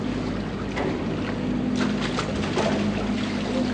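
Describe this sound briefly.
Steady low drone of the boat's machinery under wind on the microphone and water washing around the hull.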